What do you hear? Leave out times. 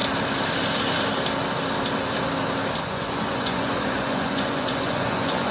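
The Renault Premium 320dCi truck's diesel engine running with its hydraulics driving the truck-mounted crane.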